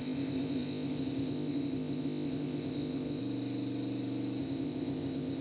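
Steady motor hum with a thin high whine held above it, unchanging throughout.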